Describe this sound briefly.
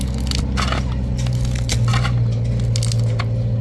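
A shovel digging and scraping into dry, stony soil, a string of short crunching strokes with gravel clinking.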